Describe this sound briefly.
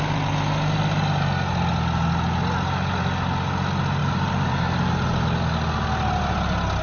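Sonalika tractor's diesel engine running under load as it tows a loaded trailer through deep mud. The steady engine note shifts pitch abruptly several times.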